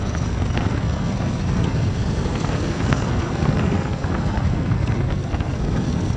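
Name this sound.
motorcycle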